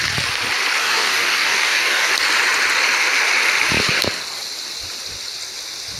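Mountain stream rushing over rocks, a steady hiss of running water. A couple of short knocks come, the loudest about three and a half seconds in, after which the water sounds quieter.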